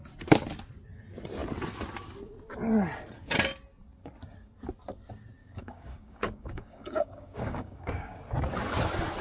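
Plastic interior trim and carpet being handled and pulled out of the rear of an HHR panel van: scattered knocks and clicks of loose plastic pieces, with rustling and dragging of the carpet near the end.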